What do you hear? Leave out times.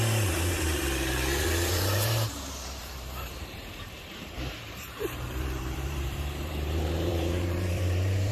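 Hemi V8 engine revving hard with the wheels spinning, in two long pulls.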